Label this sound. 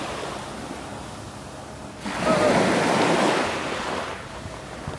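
sea waves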